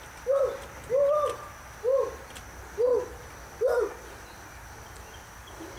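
Hydraulic floor jack squeaking with each pump of its handle: about six short squeaks, each rising then falling in pitch and about a second apart. They stop about four seconds in.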